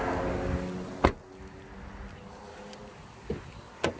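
A car's rear passenger door is shut with a single solid thump about a second in, over a fading background of traffic. A lighter knock follows near the end.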